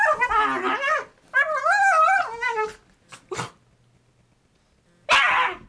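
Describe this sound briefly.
Dogs play-fighting.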